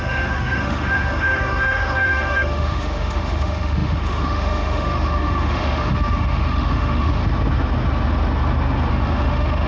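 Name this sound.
train horn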